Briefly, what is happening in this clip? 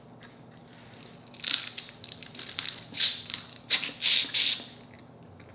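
Close-miked eating of boiled crawfish and shrimp: chewing.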